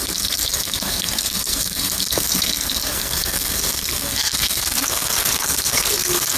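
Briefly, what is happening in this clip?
Cambodian fish-ball patties deep-frying in hot oil in a steel wok.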